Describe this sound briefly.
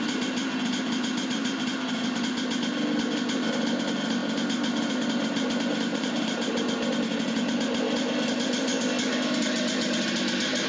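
IAME Gazelle two-stroke Bambini kart engine, air-cooled, started by its electric starter box.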